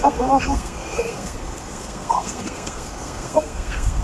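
Domestic hens clucking as they forage: a quick run of short clucks in the first second, then a few single clucks spaced out over the next seconds.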